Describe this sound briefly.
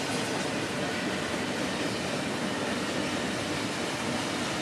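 Double-stack intermodal well cars of a CSX freight train rolling past: a steady roar of steel wheels on rail.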